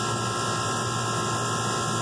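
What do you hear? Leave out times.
1995 Janitrol heat pump outdoor unit running in cooling mode: a steady hum from the compressor and condenser fan, with a steady whine over it.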